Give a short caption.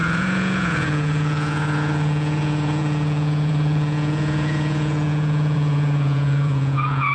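A car doing a burnout.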